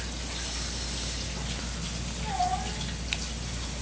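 Steady low hum and hiss of room background noise, with one brief faint whine a little past halfway.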